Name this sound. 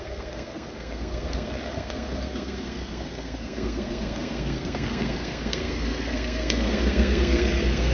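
car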